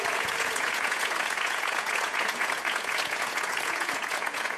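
Audience and choir applauding, many hands clapping steadily.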